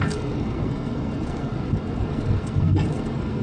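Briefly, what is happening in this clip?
Steady low rumble in the flight deck of a taxiing Airbus A380, with a few short dull knocks.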